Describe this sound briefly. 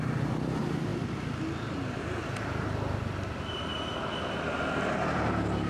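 Motor traffic passing.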